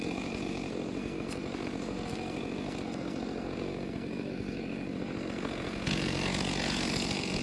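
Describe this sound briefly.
Gas chainsaw running at high revs while cutting into an oak trunk. Its engine pitch drops and picks back up a couple of times as the chain bites into the wood.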